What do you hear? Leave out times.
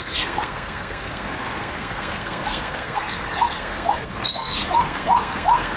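Female white-breasted waterhen calling.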